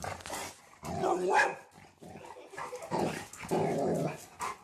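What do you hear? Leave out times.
Golden retriever barking and growling in a string of bursts of varying length.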